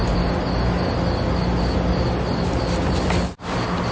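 Crickets chirping steadily over a low, steady hum, with a brief dropout near the end.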